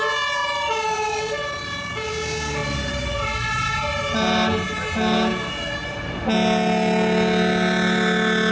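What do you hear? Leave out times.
Fire engines' two-tone sirens sounding together, several overlapping at different pitches.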